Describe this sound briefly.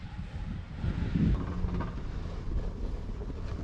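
Wind buffeting the microphone while a snowboard slides and carves over snow, a steady rushing noise with a heavy low rumble.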